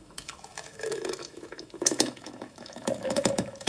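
Blended melon purée pouring and splashing into the metal bowl of an ice cream maker, with drips and a scatter of light clicks.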